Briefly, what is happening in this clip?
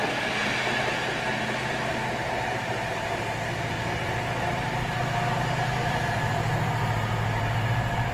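A train passing.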